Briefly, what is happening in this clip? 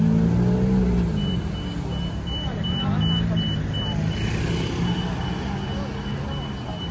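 Busy street traffic: motor scooters and cars pass.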